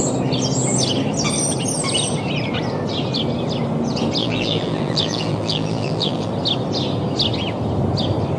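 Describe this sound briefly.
Many small birds chirping in quick, overlapping calls over a steady background hiss.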